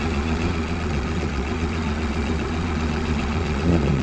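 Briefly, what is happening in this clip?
ZCU-30 diesel-electric locomotive idling with a steady low engine drone.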